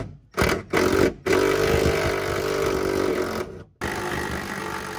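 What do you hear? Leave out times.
A handheld power tool running in several short bursts.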